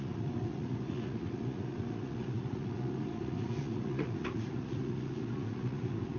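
Steady low mechanical hum, with a couple of faint scissor snips about four seconds in.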